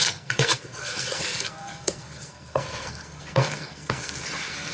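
Spatula scraping thick banana cake batter out of a mixing bowl into a square metal baking tin, with several sharp knocks of the spatula against the bowl.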